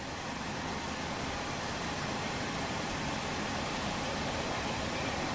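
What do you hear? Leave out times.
Steady, even background hiss with no distinct events.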